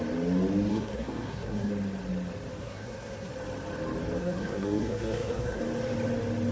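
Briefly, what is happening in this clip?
Low-level engine-like hum: a steady drone with a lower tone that rises and falls several times, as of a motor changing speed.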